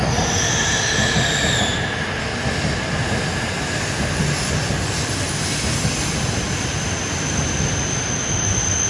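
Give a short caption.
E6 and E5 series Shinkansen train pulling into the station past the platform at low speed, a steady rumble of wheels and running gear.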